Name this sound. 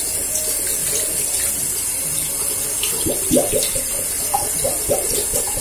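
water tap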